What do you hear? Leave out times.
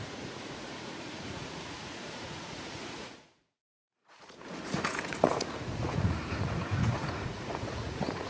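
Footsteps crunching and rustling through dry fallen leaves on a woodland slope, an uneven run of crackles and soft thuds.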